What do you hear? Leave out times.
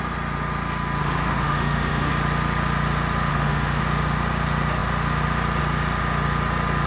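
Rayco RG 1625 stump grinder running steadily, its engine and spinning cutter wheel making an even hum with a high whine.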